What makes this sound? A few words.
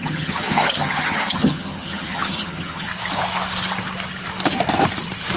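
ambience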